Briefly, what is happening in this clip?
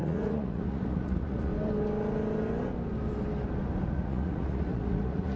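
Supercharged 6.2-litre HEMI V8 of a widebody Dodge Charger Hellcat heard from inside the cabin at highway speed, with road noise underneath. The engine pitch climbs hard under acceleration and drops back several times.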